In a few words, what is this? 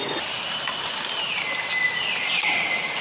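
animal calls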